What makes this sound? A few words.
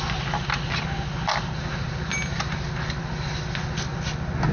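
engine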